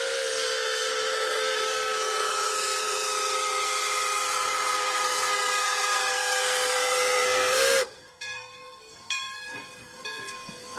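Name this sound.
steam whistle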